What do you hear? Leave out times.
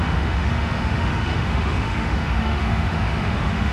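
Steady rumble of heavy trucks and traffic at a highway roadworks site.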